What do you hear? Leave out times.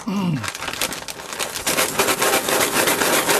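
Blue Alps switch stems rattling in a Ziploc bag as it is shaken hard, a dense, fast plastic clatter with bag crinkle: the stems are being coated in a thin film of lube.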